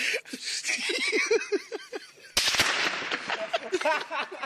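A single sharp rifle shot about two and a half seconds in, a sniper's round fired at a dummy held up above cover, with men laughing before and after it.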